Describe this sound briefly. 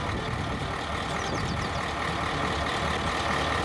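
Heavy three-axle dump truck's diesel engine running steadily at idle, a constant low hum.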